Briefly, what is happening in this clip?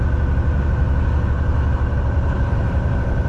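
Steady drone of a semi-truck's diesel engine and road noise while driving, with a deep rumble and a thin steady whine above it.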